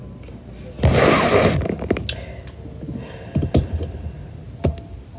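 Close handling noise: a brief rustle about half a second in as the camera is moved, then scattered light clicks and knocks from a plastic action figure being handled and set toward a toy wrestling ring.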